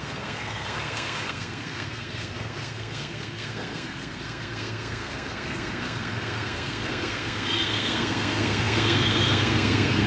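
A vehicle running: a steady low engine hum with road noise that grows louder near the end, and two short high tones about seven and a half and nine seconds in.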